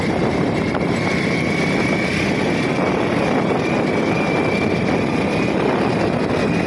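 Steady rushing noise of wind over the microphone with a vehicle engine running, as from a vehicle keeping pace with a galloping horse; a thin, steady high whine runs over it from about half a second in.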